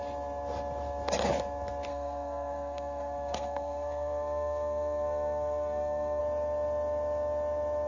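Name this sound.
incubator fan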